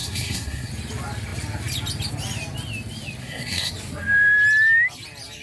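Caged songbirds chirping and trilling over a steady murmur of crowd chatter, with one loud, clear whistle rising slightly in pitch for under a second about four seconds in.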